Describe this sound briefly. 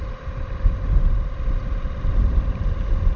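Wind buffeting the camera microphone, a gusty low rumble that swells and falls, with a faint steady hum underneath.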